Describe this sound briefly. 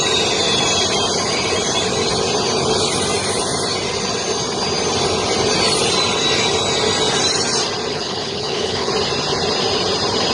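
Industrial table saw running with a steady high whine over a machine drone. The whine sags in pitch and recovers as boards are fed through the blade.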